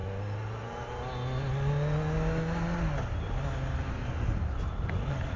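Kawasaki Z900 inline-four engine accelerating, heard from the rider's seat: its pitch climbs for about two seconds, drops sharply about three seconds in, then runs steady. A vehicle horn sounds near the end.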